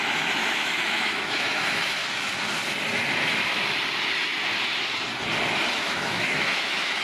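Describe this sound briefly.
Steam hissing loudly and steadily from the open cylinder drain cocks of A1 Pacific steam locomotive 60163 Tornado.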